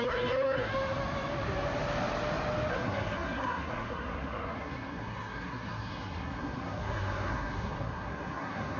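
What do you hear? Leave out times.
Ferrari three-seater Formula 1 car's V10 engine, first dropping in pitch as it slows.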